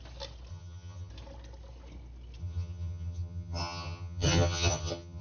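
Dashi broth poured from a ceramic bowl through a funnel into a glass jar, a faint steady stream of liquid. About four seconds in comes a loud clunk, followed by a few smaller knocks.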